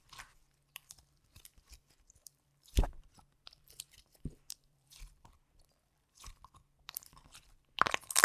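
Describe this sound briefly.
Thick and glossy slime being squished and kneaded by hand, giving irregular squelches and sharp little pops as trapped air bubbles burst.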